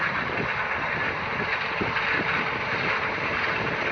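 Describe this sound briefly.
Claas Lexion combine harvester running while harvesting maize: a steady rushing drone from its engine and threshing machinery, with a faint constant whine.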